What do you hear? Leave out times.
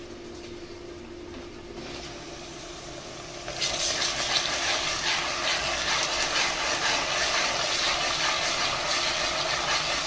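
Chopped onions and spice paste frying in hot oil in an aluminium pressure cooker, stirred with a slotted steel spatula.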